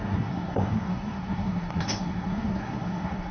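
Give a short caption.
Casino chips clicking against each other a handful of times as bets are stacked on a craps layout, over a steady low hum.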